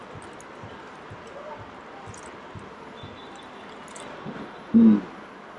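Low room background with faint small clicks and rustles at a table where burgers are being eaten, then a short vocal sound from a man a little after four and a half seconds in.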